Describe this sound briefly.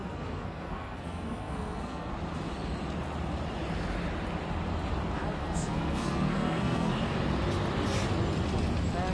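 City street traffic: cars and a bus running close by, a steady low rumble with a few short sharp clicks.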